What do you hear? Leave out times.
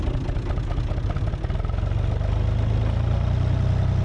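UTB 445 4x4 DT tractor's diesel engine running as it drives, heard from inside the cab.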